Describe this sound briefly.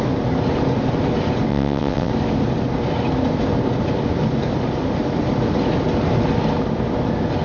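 Steady drone of a rescue and standby vessel's engines, with storm wind and sea noise over it as the ship pitches through heavy waves.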